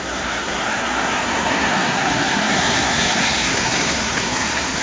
Sound effects > Vehicles
car sunny 09
engine, vehicle